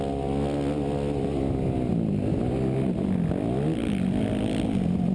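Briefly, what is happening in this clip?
Motocross bike engine revving up and dropping back again and again as the throttle opens and closes through the corners and straights, with occasional knocks, heard from the rider's helmet.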